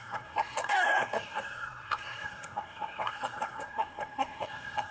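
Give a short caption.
Chickens clucking in a rapid, near-continuous chatter of short notes.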